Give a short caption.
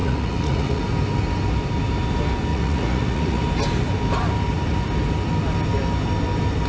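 Turboprop airliner's engine and propeller heard from inside the cabin, a steady loud drone on descent.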